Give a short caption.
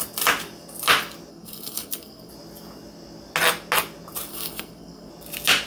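Kitchen knife chopping diced red onion on a plastic cutting board: about ten irregular knocks, some in quick pairs, with pauses between.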